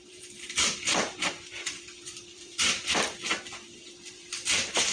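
Kitchen knife chopping cabbage into squares on a cutting board: six sharp chops in three quick pairs, about two seconds apart.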